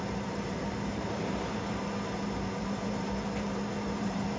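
Electric stand mixer running steadily on medium speed, its motor giving a constant hum as the beater combines dry cake ingredients in a steel bowl.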